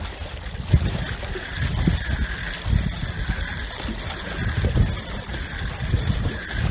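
Seawater washing and trickling at the shoreline, with uneven low rumbles coming and going every second or so.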